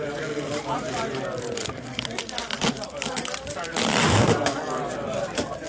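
Many people talking at once in a room, with a brief rustle about four seconds in.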